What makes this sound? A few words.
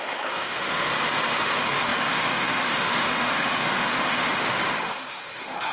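diesel engine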